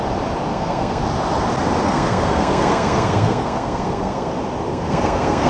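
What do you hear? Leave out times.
Surf breaking on a sandy beach, with wind buffeting the microphone.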